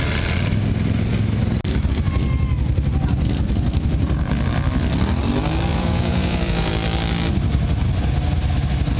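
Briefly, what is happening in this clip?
Big-tyred mud trucks' engines running loud and revving.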